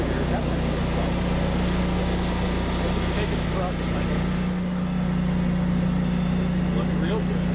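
An engine or motor running at a steady speed: a loud, constant low drone that holds without change.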